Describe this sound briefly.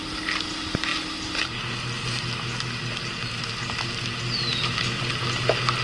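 Gravel crackling and popping under slowly rolling tyres as a disabled rally car is pulled along on a tow strap.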